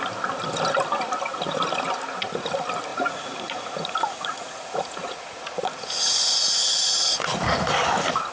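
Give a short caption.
Scuba diver breathing through a regulator underwater.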